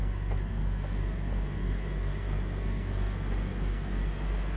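Diesel engine idling steadily with a deep, even hum.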